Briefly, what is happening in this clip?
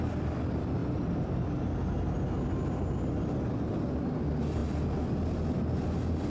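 A tender boat's engine running steadily with a low drone, under an even hiss.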